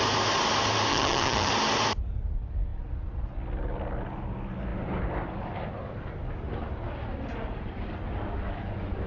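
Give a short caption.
Cockpit noise of a Grumman F7F Tigercat in flight: the steady drone of its two Pratt & Whitney R-2800 radial engines and the airflow, with an even low pulsing.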